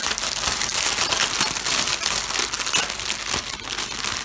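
Plastic packaging crinkling and rustling as it is handled, a continuous run of small crackles.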